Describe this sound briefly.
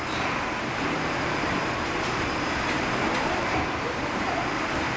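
The 1946 Rankin & Blackmore triple-expansion steam engine of PS Waverley runs with a steady, dense mechanical clatter from its cranks and valve gear.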